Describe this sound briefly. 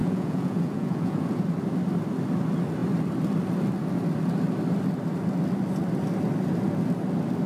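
Steady cabin noise of a Boeing 747 in cruise: a constant low rush of jet engine and airflow noise heard from a window seat by the wing.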